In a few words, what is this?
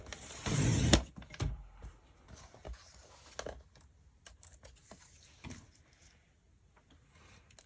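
paper trimmer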